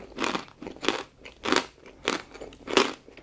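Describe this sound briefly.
Close-miked crunchy chewing: a person biting and chewing something hard and brittle.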